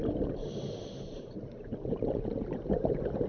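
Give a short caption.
A diver breathing through a scuba regulator underwater.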